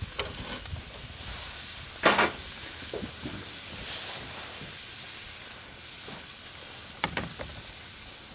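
Steaks sizzling steadily on the grates of a hot gas grill, with a few short knocks, the loudest about two seconds in.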